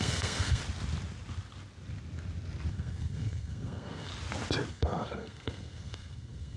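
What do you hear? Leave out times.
Soft, irregular rustling of a cotton shirt sleeve and hand movements close to a binaural microphone.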